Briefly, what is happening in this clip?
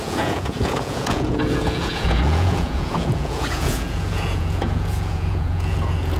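Old car's engine running as the car drives off.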